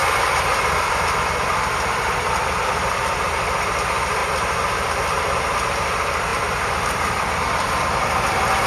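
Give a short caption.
1974 Corvette L82 350 small-block V8 idling steadily, with an even low rumble.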